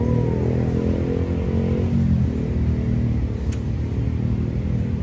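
A motor vehicle engine runs steadily with a low hum. A brief sharp click comes about three and a half seconds in.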